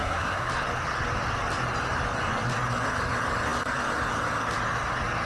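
Electric heat gun running steadily: a constant blowing hiss of its fan with a low hum underneath.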